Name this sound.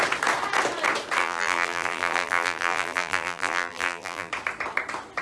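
applause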